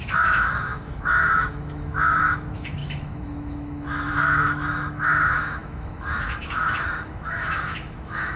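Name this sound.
crow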